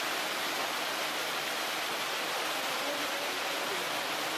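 Steady rushing noise of running water, even and unbroken.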